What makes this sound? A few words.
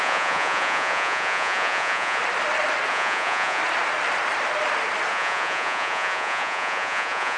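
crowd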